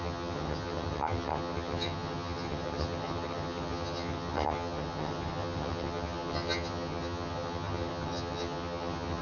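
Metal parts of a Bosch planer's guide rail clinking and clicking as they are handled and fitted together: a sharp click about a second in, another near the middle, then a few lighter ticks, over a steady background hiss.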